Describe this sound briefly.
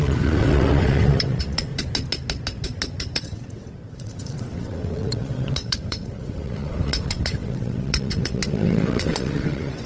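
Metal tool clinking and scraping against a motor stator and its old burnt copper windings as they are pried out: runs of sharp clicks and taps, over a low background rumble.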